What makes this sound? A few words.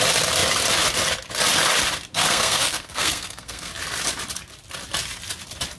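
paper wrapping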